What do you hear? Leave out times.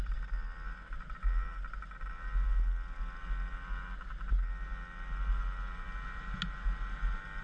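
Dirt bike engine running steadily under way, heard from a helmet-mounted camera with heavy wind buffeting on the microphone.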